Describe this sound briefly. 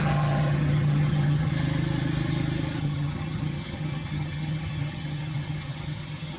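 A motor vehicle passing by.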